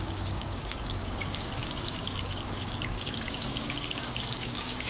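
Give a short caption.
Scallion pancakes deep-frying in a wok of hot oil: steady sizzling with dense fine crackle, over a low steady hum.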